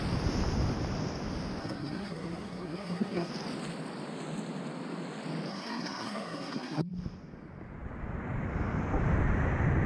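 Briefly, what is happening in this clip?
Whitewater rapids rushing close around a kayak, a dense hiss of churning water with splashes.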